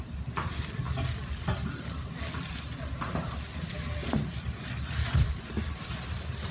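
Clear plastic wrapping and a woven plastic sack crinkling and rustling as a metal valve body is handled. There are scattered light clicks, and a louder thump about three quarters of the way through as the valve is set down.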